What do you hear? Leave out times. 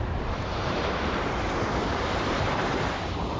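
Ocean surf.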